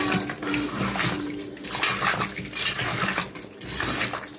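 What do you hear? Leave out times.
Raw chicken pieces squelching and slapping wetly as they are kneaded by hand with turmeric and masala paste in a metal pot, with pieces knocking against the pot, in irregular bursts.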